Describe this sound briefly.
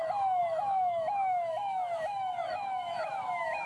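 Police sirens sounding together.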